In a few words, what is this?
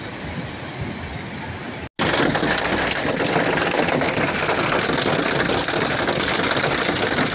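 hail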